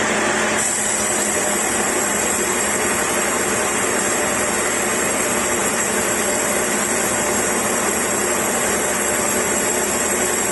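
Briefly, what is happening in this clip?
Log band saw running steadily while its vertical band blade rips lengthwise through a large log on the carriage: a loud, constant machine noise with a low hum.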